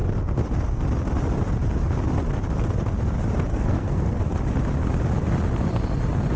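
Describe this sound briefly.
Steady road, tyre and engine rumble inside the cab of a 2015 Ford F350 dually diesel pickup cruising at speed.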